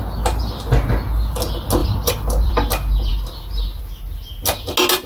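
Scattered metallic clicks and creaks from a small bench press forcing the rotor out of a heater water pump's magnetic cup, a stiff, rust-bound press fit, over a low rumble of clothing brushing the microphone. A few sharper knocks come about four and a half seconds in.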